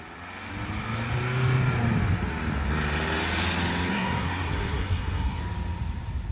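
VW Transporter T5 van driving past, its engine growing louder about half a second in and running steadily as it goes by. No whistle stands out over the exhaust, because the exhaust whistle was fitted the wrong way round.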